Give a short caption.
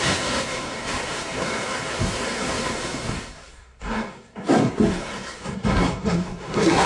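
Rustling of shredded-paper packing in a cardboard box.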